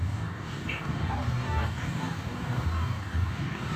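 Engine of a decorated open passenger vehicle running at low speed, with the voices of people around it.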